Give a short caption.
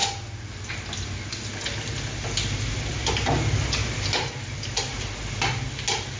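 Sliced shallots frying in oil in a wok.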